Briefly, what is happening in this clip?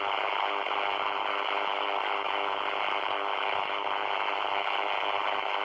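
Portable multiband radio receiver putting out loud, steady interference: a dense buzzing hiss with several steady tones running through it. The uploader takes it for radio jamming from a 5G base station.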